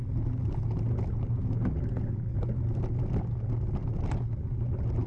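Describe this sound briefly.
Mountain bike riding downhill over a rocky dirt singletrack, heard from a camera mounted on the bike: a steady low rumble of wind and tyres with frequent rattles and knocks from the bike on rough ground.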